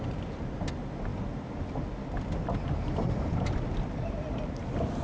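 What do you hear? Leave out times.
Steady low rumble of a car driving, heard from inside the cabin: engine and tyre noise with some wind.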